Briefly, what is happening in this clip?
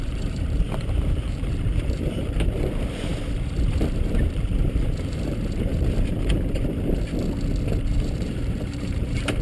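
Steady low rumble of wind and water around a small open fishing boat at sea, with a faint steady hum beneath and a few sharp knocks scattered through.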